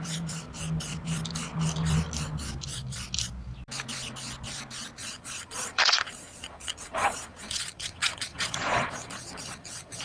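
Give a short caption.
Aerosol spray-paint can spraying paint onto a shovel blade in short hisses.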